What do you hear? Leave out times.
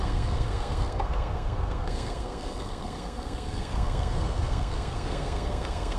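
Wind buffeting the camera's microphone and tyre noise from a road bike riding along a paved road, a continuous low rumbling rush.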